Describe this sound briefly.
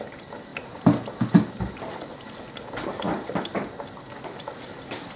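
Bread frying in an electric deep fryer: the oil sizzles and bubbles gently with many small crackles and pops.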